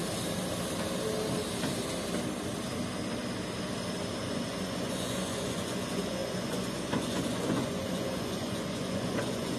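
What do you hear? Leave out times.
Kobelco crawler excavator's diesel engine running steadily under hydraulic load while it digs and swings, with a few sharp knocks of stones dropping into a steel dump-truck bed.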